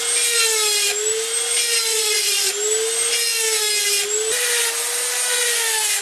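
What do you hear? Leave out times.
Handheld rotary tool with a small sanding drum grinding notches into the metal end cap of a knife handle: a steady high motor whine over a gritty grinding hiss.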